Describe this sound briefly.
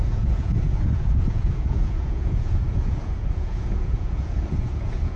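Hand milking.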